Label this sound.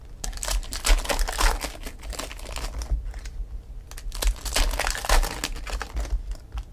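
foil wrapper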